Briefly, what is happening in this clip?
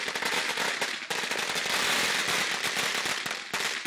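Firecrackers and fireworks going off at ground level: a dense, unbroken crackle of rapid bangs.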